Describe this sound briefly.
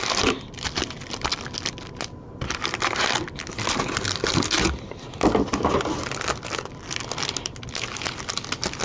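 A jumbo box of trading-card packs being torn open and its wrapped packs handled.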